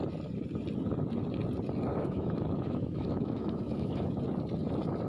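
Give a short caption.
Steady wind rumble on the microphone of a camera carried on a moving bicycle.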